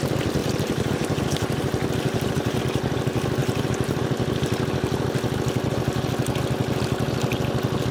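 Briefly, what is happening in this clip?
Water gushing and splashing through a net into a bamboo basket of small fish, over the steady hum and fast throb of a water pump's engine.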